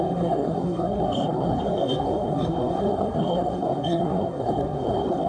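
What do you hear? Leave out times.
Fishing boat's engine and deck machinery running steadily and loudly while the net is hauled aboard, with frequent short, high-pitched squeaks over the steady noise.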